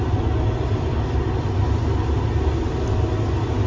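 A bath bomb fizzing in bath water: a faint, even hiss over a steady low rumble, with no distinct splash.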